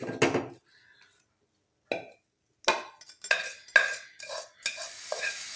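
A metal kadai clattering as it is handled at the stove, then a wooden spatula scraping and knocking around inside it in a run of short sharp taps, sweeping up the last roasted sesame seeds.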